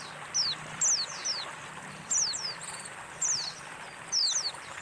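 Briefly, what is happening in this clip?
Female white-eye (pleci) calling.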